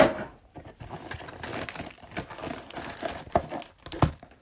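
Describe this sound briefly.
Trading-card packaging being handled and opened: irregular crinkling and rustling of a cardboard box and a foil booster-pack wrapper.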